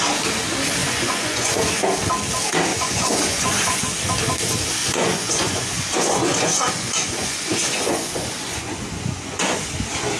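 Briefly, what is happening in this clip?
A metal ladle scraping and knocking in a kadai as vegetables and sauces are stir-fried, over a steady sizzle.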